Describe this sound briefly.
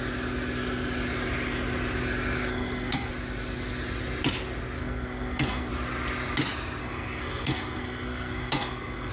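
Hammer blows on steel at a freshly thermite-welded rail joint.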